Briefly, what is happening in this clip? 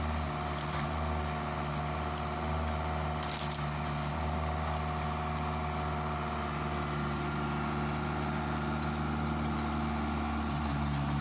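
Engine of a stand-on mini track loader with a grapple running steadily under light load.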